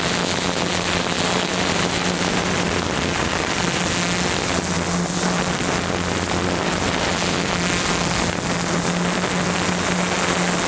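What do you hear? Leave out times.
Tarot multirotor drone in flight, heard from its onboard camera: a steady hum from the motors and propellers, shifting slightly in pitch as it manoeuvres, with wind noise on the microphone.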